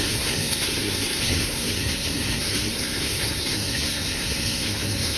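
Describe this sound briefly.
Broccoli sizzling in a very hot frying pan with a little olive oil, a steady frying hiss. Tongs turning the florets make a few short clicks against the pan.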